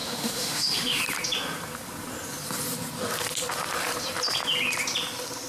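A songbird singing a short phrase of falling notes twice, about three and a half seconds apart, with faint scattered clicks in between.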